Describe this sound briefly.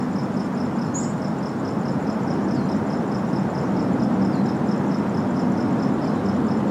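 Insects trilling in a steady, high-pitched, finely pulsing buzz.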